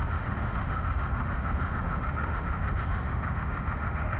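An engine running steadily: a continuous low rumble with a steady, finely pulsing hum above it.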